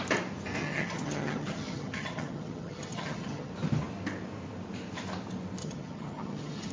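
Computer keyboard typing: irregular, scattered key clicks over a steady low hum.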